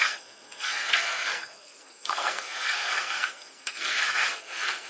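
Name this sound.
trowel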